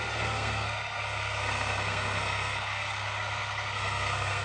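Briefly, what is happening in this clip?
Swaraj 834 XM tractor's three-cylinder diesel engine running under load as it pulls a fully loaded trolley in deep sand, the revs rising and falling several times.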